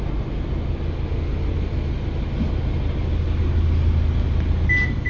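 Steady low hum, then near the end a click and two short, high, evenly spaced beeps from a 2019 Subaru Outback's rear gate warning beeper, signalling that the rear gate is operating.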